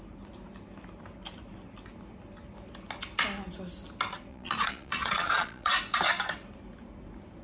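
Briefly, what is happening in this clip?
Close-up eating sounds: scattered small clicks and smacks of chewing and handling food by hand.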